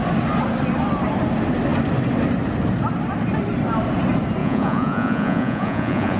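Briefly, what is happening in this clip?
Amusement-park background at night: a steady low rumble.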